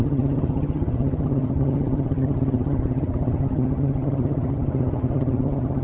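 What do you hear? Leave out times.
Motorcycle engine running steadily while riding on a wet road, with an even low throb.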